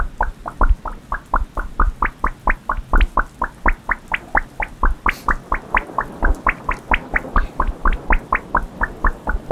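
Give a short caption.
Playing card worked by fingers right against the microphones.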